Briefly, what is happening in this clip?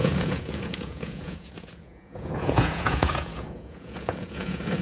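Bare hands squeezing and crushing a big pile of dry, powdery gym chalk: a steady crumbly crunching and powdery rustle, broken by several sharper crunches.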